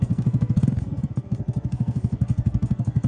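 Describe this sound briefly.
Motorstar Easy Ride 150N scooter's single-cylinder 150cc engine idling through a Villain carbon muffler with its silencer insert removed, giving a loud, full exhaust note. The throttle is blipped several times.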